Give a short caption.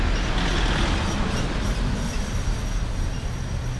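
Road traffic on a town street: car engines and tyres going by.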